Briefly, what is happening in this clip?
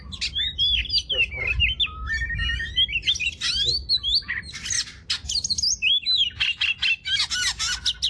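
Oriental magpie-robin (kacer) singing without a break: a varied string of sliding, whistled phrases, broken several times by fast rattling trills.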